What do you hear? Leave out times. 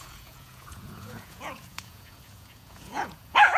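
Dog barking in play.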